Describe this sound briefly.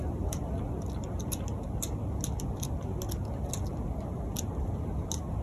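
Hand pruning shears snipping dormant grapevine canes.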